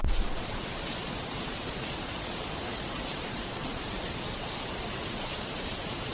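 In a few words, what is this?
click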